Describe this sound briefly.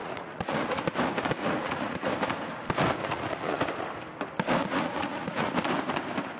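Daytime aerial fireworks going off.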